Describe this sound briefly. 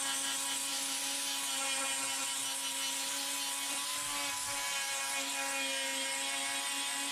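Angle grinder running steadily at speed with a polycarbonate rust-removal abrasive wheel, scrubbing rust and paint off a truck's thin sheet-metal roof. It makes a constant whine over a rough grinding hiss.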